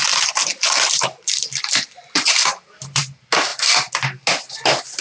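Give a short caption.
Crinkling and rustling of wrapped 12-13 Upper Deck Black Diamond hockey card packs and their cardboard box as the packs are pulled out and set down on a glass counter, in many short irregular bursts.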